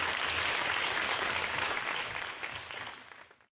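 Audience applauding, a dense patter of many hands clapping that dies away and cuts off to silence about three seconds in.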